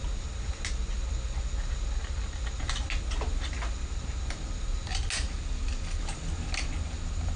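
Plastic prop guards being pressed onto a toy quadcopter's plastic frame: a scattered series of light plastic clicks and snaps, the loudest a little past the middle, over a low steady rumble.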